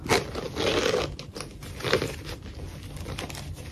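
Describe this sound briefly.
Clear plastic wrapping and tissue paper crinkling and rustling in irregular bursts with short pauses, as a small leather-trimmed handbag and its wrapped chain are handled.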